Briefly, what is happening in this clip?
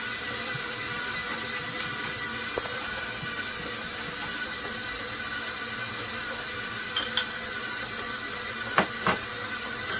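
A 6-quart, 575-watt stand mixer's motor whining steadily as its dough hook kneads bread dough.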